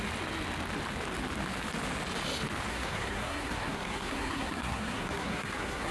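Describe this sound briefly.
Steady rain falling, an even hiss scattered with the fine ticks of individual drops.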